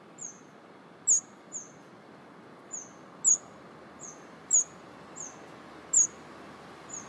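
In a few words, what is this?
bird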